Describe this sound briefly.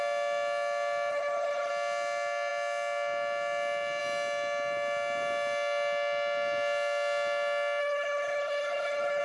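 Federal Signal 2T22 dual-tone rotating outdoor warning siren sounding its steady alert signal: two loud tones held together as a chord, unchanging in pitch.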